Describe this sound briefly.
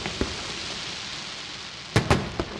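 Aerial firework shells bursting in a display.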